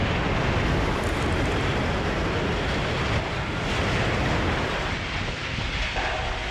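Steady rumbling of an imploded power plant building collapsing, its structure and debris coming down in a cloud of dust, with no single distinct blast.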